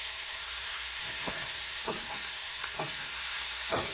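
Minced garlic sizzling steadily in a generous amount of hot olive oil in a frying pan, with a few short knocks, the loudest near the end.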